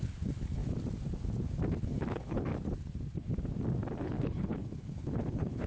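Wind buffeting the microphone: a loud, gusting low rumble throughout, with some lighter rustle on top.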